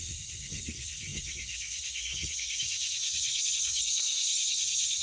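Insect chorus: a steady, pulsing high-pitched trill that swells louder about two to three seconds in. Faint rustles and taps from handling the plant and stake sit underneath.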